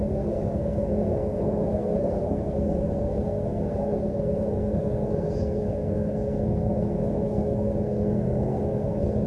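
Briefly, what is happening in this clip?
Steady industrial roar from a casting plant, a low rumble with two steady humming tones over it, which the recorder attributes to failing equipment.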